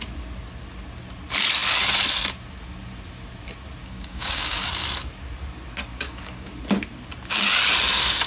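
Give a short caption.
Screws being driven out of a screwed-together lure mold box: a series of short rasping bursts of rapid clicking.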